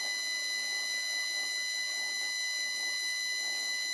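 Vintage Karger lathe drilling a 10 mm hole in a spinning metal workpiece at very low spindle speed, its motor fed by a variable-frequency drive set to 10 Hz. A steady high-pitched whine of several tones sits over a rough cutting noise.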